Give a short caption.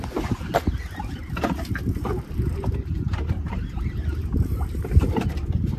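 Wind buffeting the microphone and sea water lapping against a small boat's hull, with scattered light knocks and clicks.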